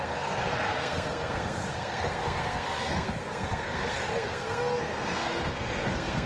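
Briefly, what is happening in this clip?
Twin Pratt & Whitney PT6A turboprop engines of a Beechcraft King Air running at taxi power, a steady whine over a propeller hiss.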